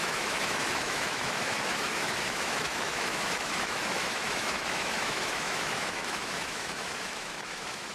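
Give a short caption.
Steady rain-like rushing hiss.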